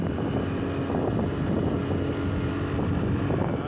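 Small motorcycle engine running steadily on the move, with wind rushing over the microphone.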